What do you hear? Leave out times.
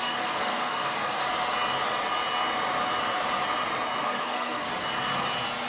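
Handheld electric heat gun blowing hot air.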